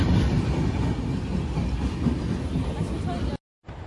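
Indian Railways passenger coaches rolling past close by as the train pulls into the platform: a loud, steady rumble of wheels on rail that cuts off abruptly about three and a half seconds in.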